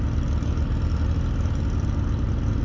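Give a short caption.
An engine-driven welder runs steadily.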